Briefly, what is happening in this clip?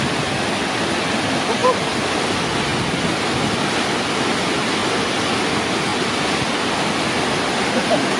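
Wide curtain waterfall pouring over a wall-like drop into a churning pool: a dense, steady rush of falling water.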